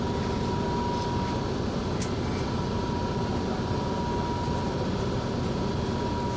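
Steady rumble and ventilation hiss of a coach bus heard inside the passenger cabin, with a thin steady high tone over it.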